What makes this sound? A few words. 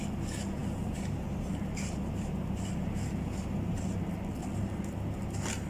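breadcrumbs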